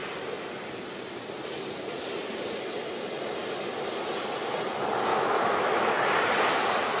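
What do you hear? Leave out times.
Ocean surf: waves breaking and washing ashore.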